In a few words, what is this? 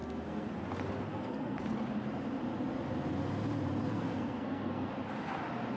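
car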